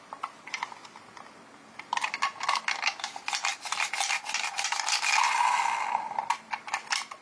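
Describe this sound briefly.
Toy ambulance being handled: scattered clicks and light rattles of its plastic and metal body.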